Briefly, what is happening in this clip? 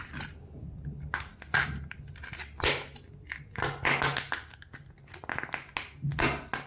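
Thin plastic packaging of a character-shaped candy toy crinkling and crackling as fingers squeeze and work at it, in irregular clusters of sharp crackles and pops.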